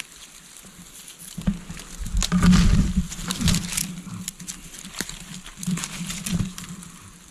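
Rustling and crackling of dry dead fern stalks and leaf litter as hands push in among the ferns to pick fiddleheads, with scattered sharp snaps and low bumps. It starts after a quiet second and a half and is loudest around two and a half seconds in.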